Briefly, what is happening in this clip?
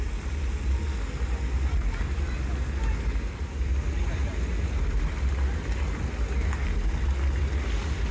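Wind buffeting the phone's microphone: a steady, gusty low rumble.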